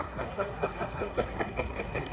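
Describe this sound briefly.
Sound system of a large-scale model train: two long blasts of a chime whistle.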